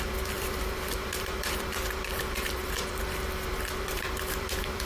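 A deck of reading cards being shuffled by hand, heard as light, irregular clicks and flicks a few times a second over a faint steady hum.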